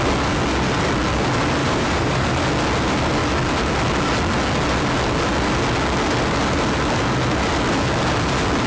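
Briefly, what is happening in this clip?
A homemade noise instrument, a wooden box with motor-driven spinning discs and metal rods worked by hand, makes a loud, dense, unbroken noise drone. Two steady high tones run through a harsh, rumbling wash.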